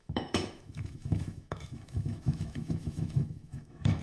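Almond cream (frangipane) being beaten by hand in a ceramic mixing bowl on a wooden worktop: an irregular run of soft knocks and thuds, about three a second, with scraping between, and the loudest knocks near the end.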